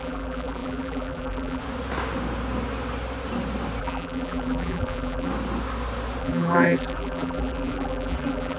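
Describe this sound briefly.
Honeybees buzzing steadily around an open hive.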